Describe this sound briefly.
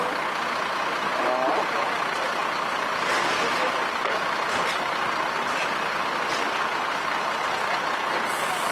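Fire engine running steadily with a constant mechanical drone and a faint steady whine, broken by a few sharp clicks.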